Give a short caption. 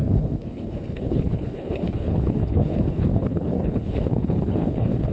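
Wind rumbling over the microphone of a camera carried by a snowboarder riding down a groomed slope, mixed with the board sliding over the snow.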